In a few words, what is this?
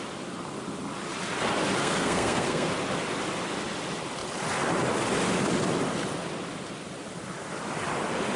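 ocean waves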